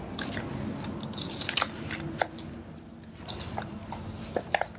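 Paper pages of a handmade journal rustling and crinkling as they are lifted and turned, with scattered small crackles.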